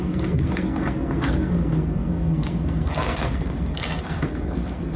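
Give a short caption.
Handling noise from nail files and small nail tools being picked up and set down on a table, with scattered light clicks, taps and soft plastic rustling.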